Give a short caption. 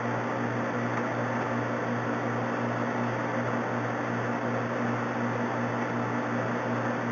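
Steady machine hum in a machine shop, a low drone with a couple of faint steady tones over an even whir, unchanging throughout.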